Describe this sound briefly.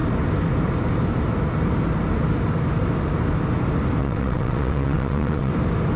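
Steady cabin noise of an Airbus A320 in flight, heard from a seat over the wing: the jet engine drone and rushing airflow, deep and unchanging.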